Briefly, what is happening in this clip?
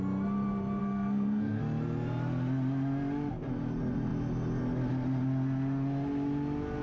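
Turbocharged Hyundai Genesis race car's engine under hard acceleration.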